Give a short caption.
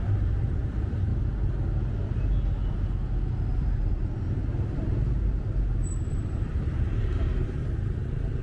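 Steady city street traffic: motor vehicles running and passing in a continuous low rumble, with voices of people nearby mixed in.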